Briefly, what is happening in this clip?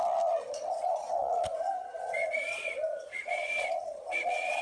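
Spotted doves cooing over and over, several birds' coos overlapping in a continuous run of short arching notes.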